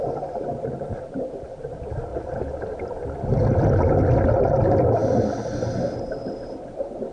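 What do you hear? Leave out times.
Scuba regulator breathing heard underwater: short hisses of air drawn through the demand valve alternate with rumbling, gurgling bursts of exhaled bubbles.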